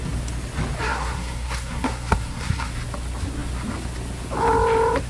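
Cat mews: a faint falling mew about a second in, then a louder, level meow lasting about half a second near the end, with soft clicks and rustles between.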